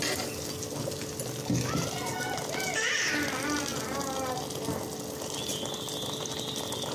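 Water pouring in a steady stream from a kettle into a pot of chicken in tomato sauce. A person's voice is heard briefly, loudest about three seconds in.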